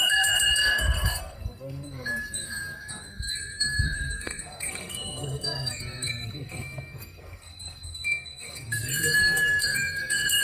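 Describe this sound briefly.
Bells on a bull's neck ringing unevenly as the animal is untied and walked.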